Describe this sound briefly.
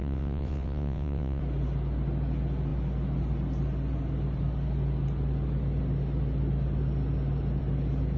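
Steady low hum and rumble with a constant droning tone, unchanging throughout.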